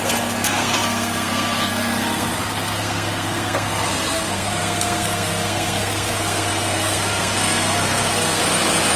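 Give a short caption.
Caterpillar 345B L hydraulic excavator working beside the Caterpillar 740 articulated dump truck it is loading: heavy diesel engines running steadily under load, with high hydraulic whines rising and falling as the excavator swings.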